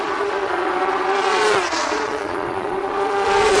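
Two drag-racing motorcycles at full throttle down the strip after the launch, a steady high engine note that dips briefly a little before halfway and falls in pitch near the end.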